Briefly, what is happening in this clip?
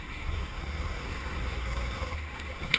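Go-kart engine running as the kart laps an indoor track, a steady low rumble that shifts in pitch with the throttle.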